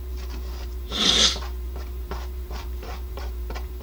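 One short, hissy slurp of rice noodles eaten from chopsticks, about a second in. Faint small ticks follow.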